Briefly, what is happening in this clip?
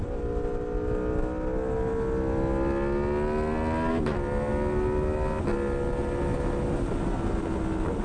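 Aprilia Tuono V4 Factory's 1100 cc V4 engine through an SC Project S1 exhaust with no catalytic converter, heard under hard riding from inside the rider's helmet. The engine note repeatedly climbs in pitch under acceleration and drops back, with a dense low rumble underneath.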